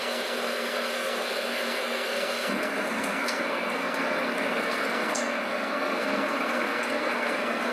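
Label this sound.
shower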